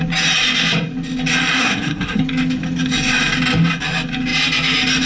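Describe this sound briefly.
JCB Fastrac tractor driving on the road, its engine and transmission whine slowly rising in pitch.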